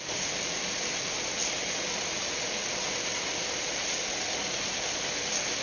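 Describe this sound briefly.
Steady hiss of background noise, with a couple of faint ticks and two brief dips.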